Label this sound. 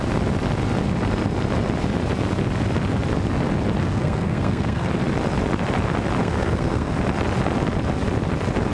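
drone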